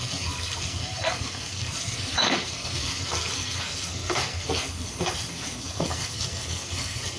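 Prawns and cockles frying in soy and oyster sauce in a non-stick frying pan, sizzling steadily while a wooden spatula stirs and scrapes them. Several sharp knocks of the utensils on the pan cut through, the loudest about two seconds in.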